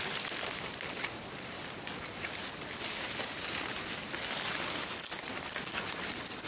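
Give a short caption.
Footsteps and rustling through leaf litter and undergrowth on a forest floor.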